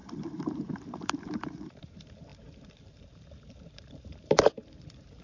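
Muffled underwater sound picked up by an action camera: low rumbling water noise with scattered small clicks, heavier in the first two seconds, and one short loud burst of noise about four and a half seconds in.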